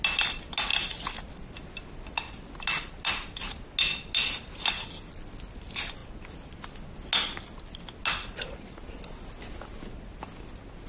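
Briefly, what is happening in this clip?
A metal spoon scraping and clinking against a bowl while scooping wet Tavrida clay paste.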